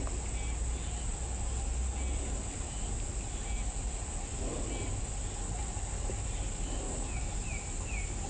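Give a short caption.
Steady, high-pitched drone of a summer insect chorus.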